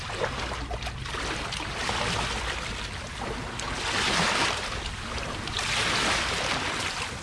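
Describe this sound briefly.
Shallow seawater splashing and washing over a concrete ramp around a small shark held in the shallows, with a steady low wind rumble on the microphone.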